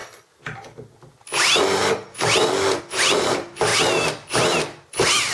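Cordless drill driver running in about five short bursts, each rising then falling in pitch, as it drives a wood screw into a timber batten.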